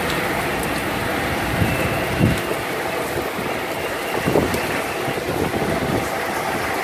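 Steady rush of storm wind and heavy rain on an open ship deck, with low gusts buffeting the microphone about two and a half and four and a half seconds in.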